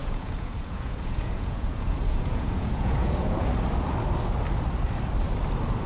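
Wind and road noise of a recumbent trike rolling along a highway shoulder: a steady, uneven low rumble on the camera microphone with tyre hiss.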